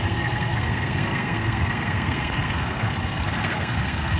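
Vintage tractor engine running steadily at low speed as the tractor drives slowly past.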